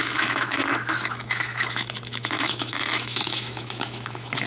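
Small plastic parts of a Kinder Surprise toy clicking and rattling as they are tipped out of the yellow plastic capsule, with the folded paper leaflet crinkling as it is pulled out and unfolded: a run of irregular light clicks and rustles.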